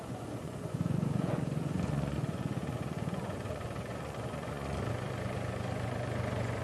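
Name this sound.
tractor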